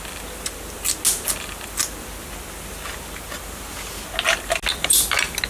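Boiled snail shells clicking and knocking together as a hand picks through a tray of them: a few faint clicks about half a second in, then a quick cluster of sharper clicks in the second half.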